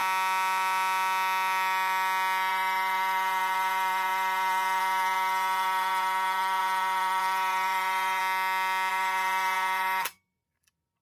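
Simplex 2901-9838 fire alarm horn sounding continuously in one very loud, steady tone, set off by a key-activated pull station. It cuts off abruptly about ten and a half seconds in, when the station is reset.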